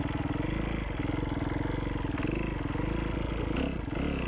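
Kawasaki KX250F dirt bike's four-stroke single-cylinder engine running steadily as the bike is ridden slowly over a gravel track. Its pitch wavers a little with small throttle changes near the end.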